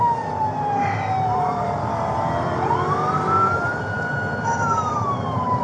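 Police car wail siren, heard from inside the patrol car's cab. Its pitch slides slowly down, sweeps back up about two and a half seconds in, then falls again, with the car's engine and road noise running steadily underneath.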